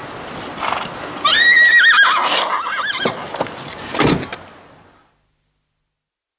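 A high animal call, held briefly and then wavering downward in pitch, followed about a second later by a single loud thump of a car door being shut.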